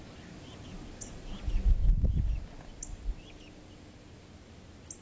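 Young chickens peeping in short, soft chirps, with a short high call repeating about every two seconds. A low rumble about one and a half seconds in, lasting about a second, is the loudest sound.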